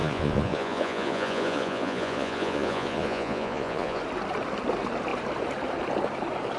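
Fast, rain-swollen river rushing and churning white through a stone bridge arch: a steady, unbroken rush of water.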